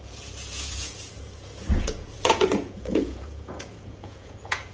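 Knocks and clatters of cookware and utensils being handled: about half a dozen sharp impacts, the first about two seconds in.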